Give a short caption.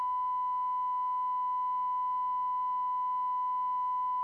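BBC1's post-closedown line-up tone: a steady, unbroken 1 kHz tone over a black screen, the sign that the channel has closed for the night while its transmitter is still on air.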